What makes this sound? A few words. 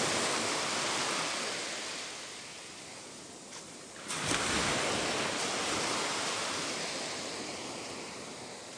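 ocean waves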